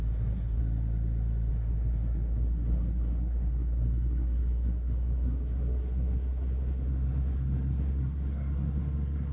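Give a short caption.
Ram pickup's Cummins diesel heard from inside the cab while cruising, a steady low drone through its large-diameter aftermarket exhaust, a lot louder at cruising speed than a stock truck.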